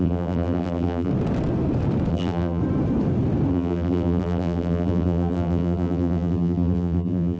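A motorcycle riding at speed, its sound dominated by loud, steady wind rumble buffeting the microphone, with road and engine noise underneath, as it speeds up to about 65 km/h.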